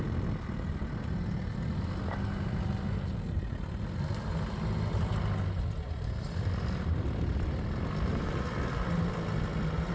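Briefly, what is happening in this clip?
Pickup truck engine running steadily.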